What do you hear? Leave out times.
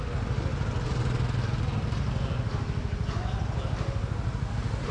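Busy street noise: motorcycle and scooter engines passing, with people talking.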